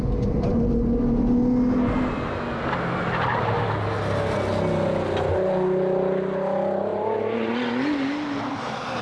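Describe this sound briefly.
Nissan R35 GT-R's twin-turbo V6 driven hard on a tarmac rally stage, its pitch climbing under acceleration and dropping back at gear changes and lifts, with tyres squealing through the corners.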